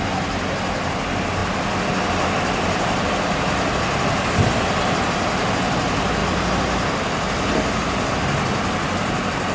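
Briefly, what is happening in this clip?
Fire apparatus engines running at the scene, a steady low diesel rumble mixed with street traffic noise.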